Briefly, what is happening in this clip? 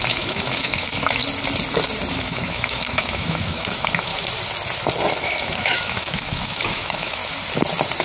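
Masala-coated fish pieces frying in hot mustard oil in a metal kadai: a steady sizzle full of small crackles, with scattered sharper clicks of a metal spatula against the pan as the pieces are turned and lifted out.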